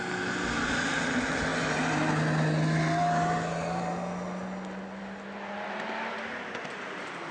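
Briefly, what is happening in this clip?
Lotus Exige Sport 350's supercharged 3.5-litre V6 driven hard on a tarmac stage, its pitch climbing under acceleration and dropping at each gear change or lift for a corner, growing louder and fading as the car approaches and passes several times.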